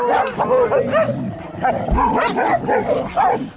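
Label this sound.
dogs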